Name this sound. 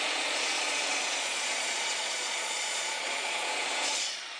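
miter saw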